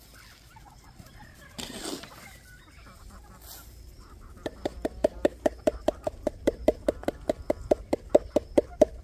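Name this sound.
chicken call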